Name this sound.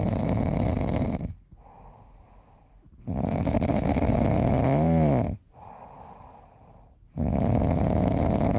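cat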